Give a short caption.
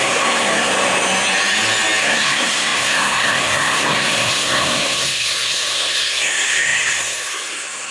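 Angle grinder with a cut-off wheel cutting through a steel truck frame rail. Its whine dips and rises in pitch several times as the disc bites into the metal.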